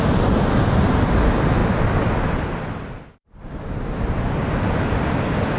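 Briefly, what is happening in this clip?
Rough surf breaking and washing against a seawall, a steady dense rumble and hiss, with wind buffeting the microphone.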